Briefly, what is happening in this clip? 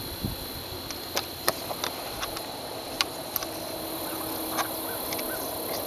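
Steady high insect buzz in the open air, with a few light clicks and knocks from fishing gear and a fish being handled in a small metal boat.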